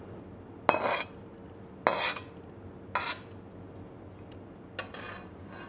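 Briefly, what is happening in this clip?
Metal spatula scraping against a wok as the stir fry is pushed out onto the plate.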